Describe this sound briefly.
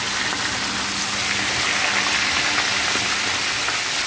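Flour-dusted fish pieces deep-frying in a pan of hot oil: a steady hiss.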